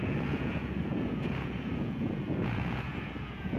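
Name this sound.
tractor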